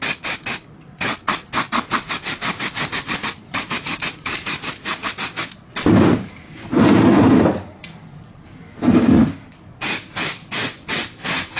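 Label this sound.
spray can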